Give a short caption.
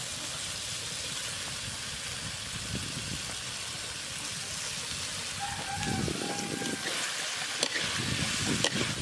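Stir-fry in a metal wok: chicken gizzards, green bell pepper and carrot sizzling steadily, with a spatula scraping and clacking against the pan as it tosses them.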